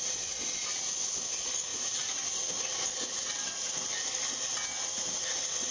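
WWII-era ammunition case machine running steadily with no jam, its spindle and cam motors driving the cam mechanism in a continuous mechanical clatter of many small clicks.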